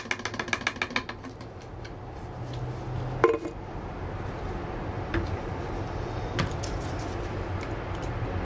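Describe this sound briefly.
A metal Plasti Dip can and a glass jar being handled.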